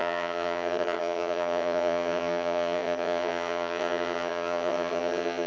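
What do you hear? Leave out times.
Papp two-cylinder noble gas engine running steadily at a constant speed, with a strong steady tone that does not change.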